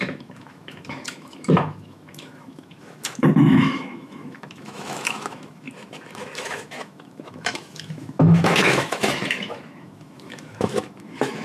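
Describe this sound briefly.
A person eating seafood-boil crab and shrimp in sauce: wet chewing and mouth sounds, with scattered short clicks of shells and utensils on the plate and a few louder bursts.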